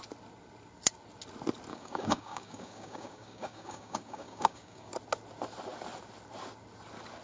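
Scattered light clicks and rustles of small items and clothing being handled, with one sharper click about half a second in.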